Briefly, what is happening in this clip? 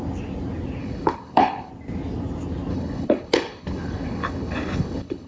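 Horseradish sauce squeezed from a plastic squeeze bottle onto a plate: several short, sharp squirts and plops from the nozzle, over a steady low hum.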